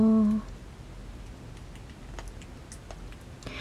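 A woman's voice humming a short, steady "mm" that stops about half a second in, followed by near silence with a couple of faint clicks.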